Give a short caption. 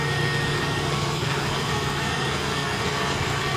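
Caterpillar D8N bulldozer's diesel engine running steadily at low speed.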